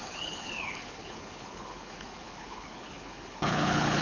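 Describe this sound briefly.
A road vehicle passes on the road.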